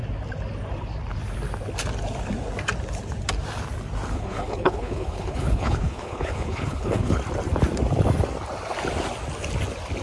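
Wind rumbling on the microphone, with a few light, sharp clicks in the first half.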